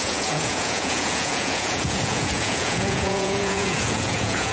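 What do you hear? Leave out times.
Steady rain falling, an even hiss.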